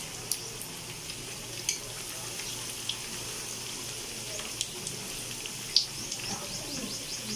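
Breaded pork chop deep-frying in hot oil in a wok: a steady sizzle with scattered crackles and pops. A sharp pop or clink about five and a half seconds in is followed by a quick run of crackles as the ladle stirs the oil.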